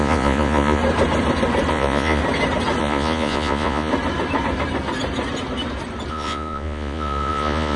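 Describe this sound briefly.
Heavy diesel construction machinery running steadily under load, with a deep low engine hum.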